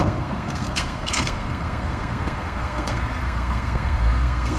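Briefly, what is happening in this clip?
LPG pump nozzle clicking against the car's gas filler as it is pushed on and worked to lock, about six sharp metallic clicks.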